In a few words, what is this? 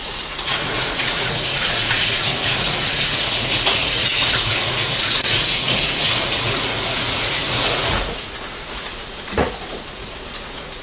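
water tap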